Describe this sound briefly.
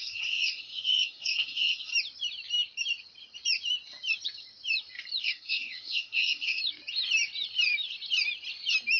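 Newly hatched quail chicks peeping.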